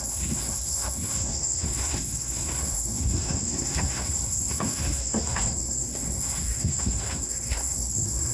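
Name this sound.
insects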